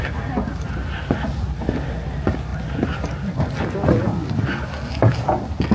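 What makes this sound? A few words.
footsteps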